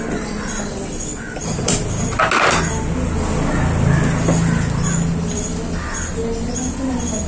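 Small metallic clicks and scrapes as a screwdriver works at the steel end cover and bearing housing of a wall fan motor, with a louder, harsh sound about two and a half seconds in and a faint low hum after it.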